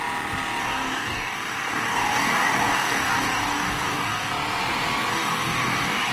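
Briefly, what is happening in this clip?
A tank polishing machine's grinding head runs steadily: its electric motor drives the abrasive wheel, with a faint wavering whine.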